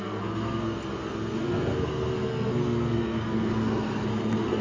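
A motor's steady drone, its pitch rising and falling slightly about one and a half seconds in.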